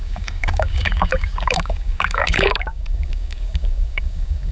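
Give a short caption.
Muffled underwater noise picked up through an action camera's waterproof housing.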